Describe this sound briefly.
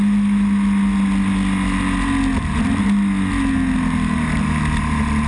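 A vehicle engine running hard at high revs.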